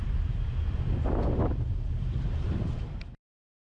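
Wind buffeting the camera microphone aboard a boat under way, a steady low rumble with a brief rush of noise about one and a half seconds in. It cuts off suddenly near the end.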